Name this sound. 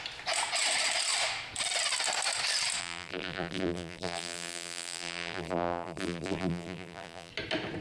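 power drill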